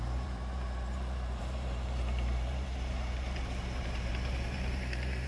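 Heavy diesel engine running steadily at low revs, with an even low hum and no revving.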